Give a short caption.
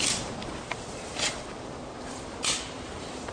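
A steel shovel scooping sand from a heap to load it into steel tipping skip wagons.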